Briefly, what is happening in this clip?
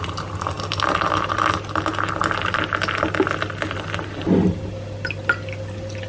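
Hot water poured from an electric kettle into a ceramic mug onto a tea bag, splashing and trickling.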